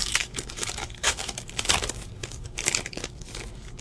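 Foil wrapper of a Panini football card pack crinkling and tearing as it is ripped open by hand, in several rustles, the loudest near the start and about one, two and three seconds in.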